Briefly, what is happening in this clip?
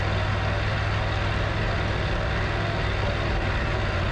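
Adventure motorcycle's engine running at a steady, unchanging speed, a constant low hum over a broad rush of noise.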